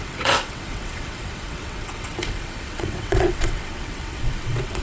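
A single sharp click about half a second in, then a few faint clicks, from working a computer's mouse and keys in a small room.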